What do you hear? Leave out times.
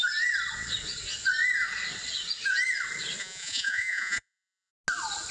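Looped background recording of birdsong.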